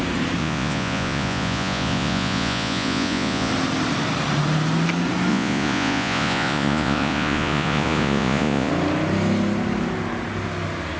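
Sports car engines accelerating hard away from the junction, the revs climbing and dropping back several times as gears change, loudest in the middle and around nine seconds in.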